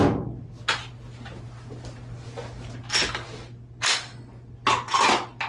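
Sharp clicks and snaps of a pistol going into and out of a G-Code belt holster and gear being worked on a battle belt, as the holster's retention lockup is checked. The sharpest single click comes a little over three and a half seconds in, with a quick cluster of snaps around five to six seconds.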